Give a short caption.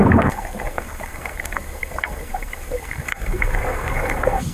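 Scuba diver breathing through a regulator underwater.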